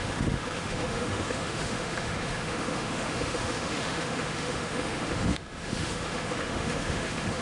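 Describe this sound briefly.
A small boat's outboard motor running steadily, with water rushing and slapping against the hull.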